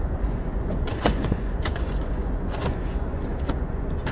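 Scattered light clicks and knocks from hands handling things inside a car cabin, over a steady low rumble.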